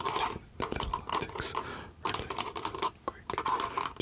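Fingertips tapping fast and irregularly close to the microphone: quick runs of sharp taps broken by a few brief pauses.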